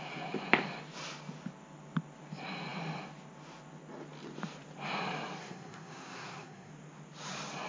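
A person's heavy breathing close to the microphone, one breath about every two to three seconds, with a few sharp clicks; the loudest click comes about half a second in.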